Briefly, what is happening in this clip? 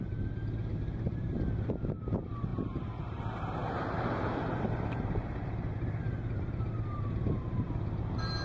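A siren wailing.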